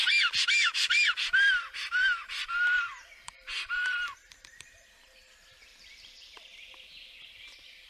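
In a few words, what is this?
black stork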